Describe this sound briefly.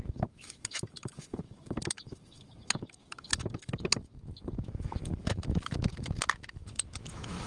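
Irregular metal clicks and clinks of hand tools and parts on a Suzuki engine's cylinder head as the rocker arms are fitted and adjusted.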